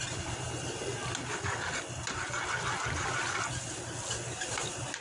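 A metal spoon scrapes and clinks against a pan of pork picadillo as it is stirred, giving about four sharp clinks over a steady low hum.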